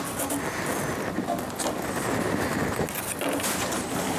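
Thin wooden strips being laid down and slid across a table saw's top by hand: light scraping broken by several sharp little clacks of wood on the table.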